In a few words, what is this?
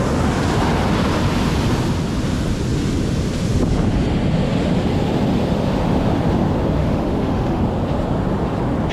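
sea waves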